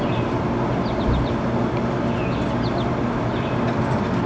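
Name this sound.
bird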